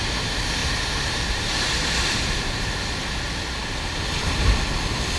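Ocean surf breaking and foaming over a rocky shore: a steady rush of white water that swells about one and a half seconds in, with a low thump about four and a half seconds in.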